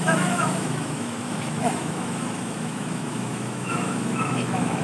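Steady low drone of a motor-vehicle engine running nearby, with soft murmured speech now and then.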